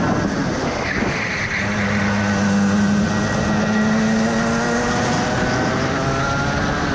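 Racing kart engine heard from the driver's seat: its note falls as the driver lifts off into a corner, then holds and climbs steadily as the kart accelerates back out.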